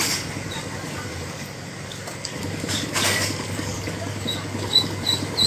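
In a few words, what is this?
duckling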